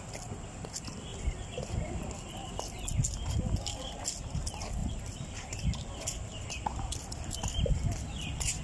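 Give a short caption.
Irregular low thumps and knocks of footsteps and a hand-held phone being moved about while walking.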